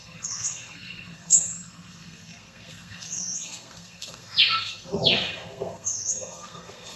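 Birds chirping in short, high, repeated notes, with two louder downward-sweeping calls about four and a half seconds in.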